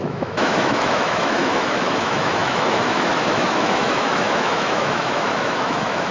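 Jet engine noise of a Boeing 777 climbing out stops abruptly about half a second in. It gives way to the steady, even rushing of a Boeing 737's engines on final approach.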